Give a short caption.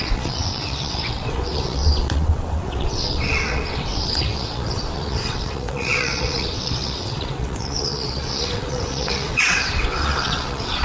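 Birds chirping and calling, many short calls overlapping at a low level, with a few soft low thumps.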